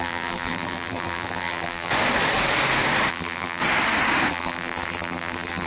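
Road traffic on the street alongside: a vehicle's tyre and engine noise swells to a peak about three seconds in, then fades.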